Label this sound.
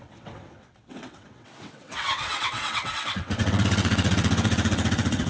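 ATV engine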